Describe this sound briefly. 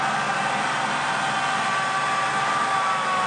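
Kubota compact tractor's diesel engine running steadily under load while pulling a subsoiler shank through soft, wet ground.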